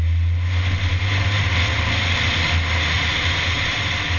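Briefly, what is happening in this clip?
Mini's engine running under steady driving load, with tyre and wind noise, heard from a camera mounted on the bonnet.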